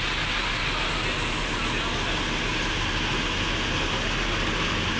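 Diesel engine of a Mercedes-Benz intercity coach running steadily at idle: an even low hum under a constant hiss.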